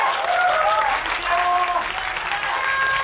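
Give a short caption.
Applause from an audience.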